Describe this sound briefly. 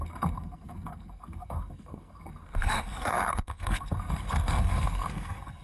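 Wind buffeting the camera microphone and water lapping at a kayak's hull.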